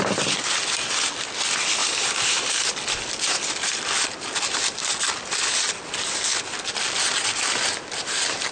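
Irregular light clicks and rustles of the small metal and plastic parts of a Brother KH801 knitting machine carriage being handled and moved by hand.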